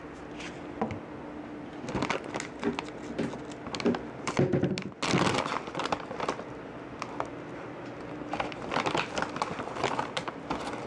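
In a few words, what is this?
foil bag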